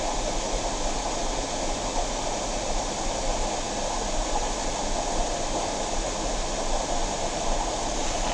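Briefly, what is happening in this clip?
Steady rushing background noise with a low electrical hum underneath, flickering slightly in loudness.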